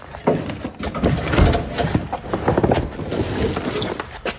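Irregular footsteps and scuffs on a concrete floor, with rustling handling noise.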